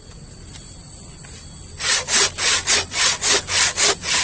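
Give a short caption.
Handsaw cutting through a block of very hard mangosteen wood.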